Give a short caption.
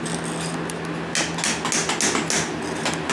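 Hammer driving a chisel into mortar and stone at the base of a stone fireplace, chipping out what the undercut saw left.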